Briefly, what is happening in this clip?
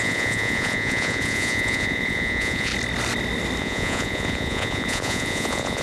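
Background chorus of trilling animals, with long steady high-pitched trills held on one note.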